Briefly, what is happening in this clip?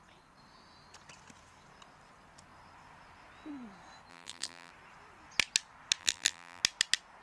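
Sharp clicks and taps of a hard clam shell and a knife being handled: a few single clicks early.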